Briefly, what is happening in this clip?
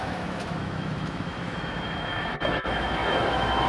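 Airbus A320-family jet airliner taking off and climbing out, its engines running continuously, with a high whine that slides slowly down in pitch as it draws away.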